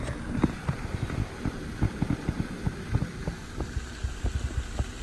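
Wind buffeting the camera microphone: a low rumble broken by many irregular low thumps.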